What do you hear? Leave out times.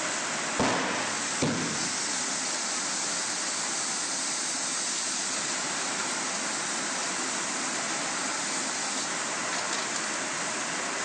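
Rotary PET-bottle filling machine running with a loud, steady hiss and rush.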